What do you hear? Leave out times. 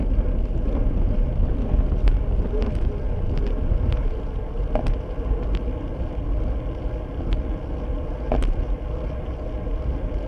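Wind buffeting and road rumble picked up by a bicycle-mounted camera on a road bike in motion.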